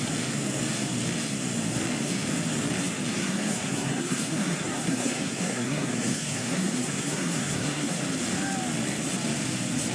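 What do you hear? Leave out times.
Many small motocross bike engines revving together at a starting gate and on the track, their pitches rising and falling over one another.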